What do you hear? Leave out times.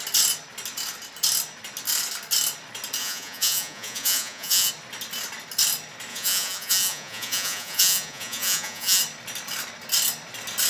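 Automatic band-saw blade sharpening machine running.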